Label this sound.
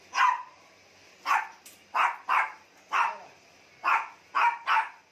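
dog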